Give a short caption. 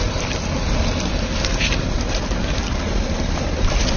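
Hands working a thick, wet spice paste into a whole raw chicken on a banana leaf: soft, irregular squelching and rustling over a steady low rumble.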